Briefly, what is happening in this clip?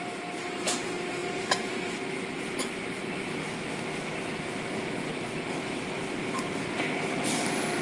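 Automatic car wash machinery running: a steady mechanical rush and hum, with a few short clicks and brief hissing swells.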